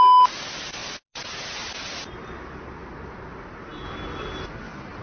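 A loud, steady high test-tone beep of a colour-bars video transition cuts off about half a second in. Two bursts of TV-static hiss follow, with a brief break between them. Then comes quieter, even outdoor background noise with traffic.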